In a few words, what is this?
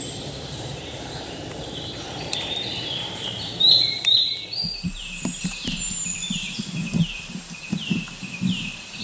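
birds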